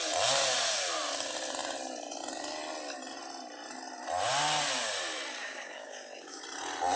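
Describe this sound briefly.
Ogawa two-stroke petrol chainsaw idling with a few short blips of the throttle.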